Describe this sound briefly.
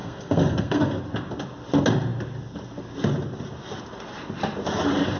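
Plastic drawer of a refrigerator being worked back into its place, giving irregular knocks and scraping of plastic on plastic, with a few sharper knocks.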